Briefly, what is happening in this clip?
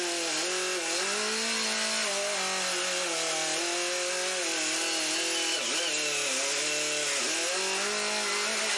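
Telehandler engine running hard under load, its pitch rising and dipping over and over as the throttle and hydraulics are worked to move the hay grapple.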